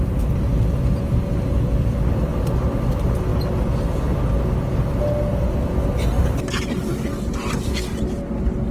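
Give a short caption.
Airliner cabin noise while taxiing.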